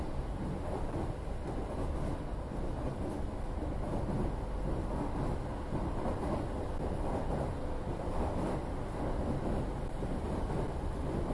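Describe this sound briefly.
Running noise of a JR East E231-800 series commuter train at speed (about 85 to 90 km/h), heard inside the passenger car: a steady, loud rumble of wheels on the rails.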